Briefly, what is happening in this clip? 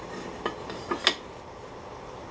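A metal center-finder template and a square oak board clack lightly on a metal lathe bed as they are shifted while a center line is pencilled across the board.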